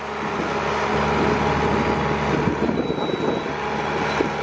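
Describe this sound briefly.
AGCO Allis tractor's diesel engine running under load as it passes.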